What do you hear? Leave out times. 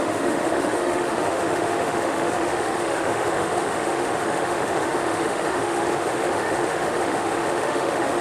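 CC 206 (GE C20EMP) diesel-electric locomotive's V8 diesel engine idling steadily while parked.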